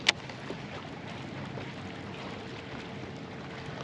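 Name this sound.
fishing reel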